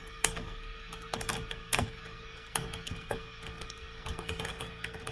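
Typing on a computer keyboard: a run of irregular keystrokes, a few louder taps among them.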